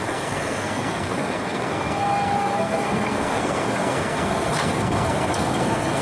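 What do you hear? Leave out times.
Siemens articulated low-floor tram approaching and passing close by on its rails: a steady running noise of wheels and motors amid traffic.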